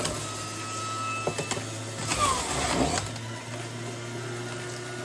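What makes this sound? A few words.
juicer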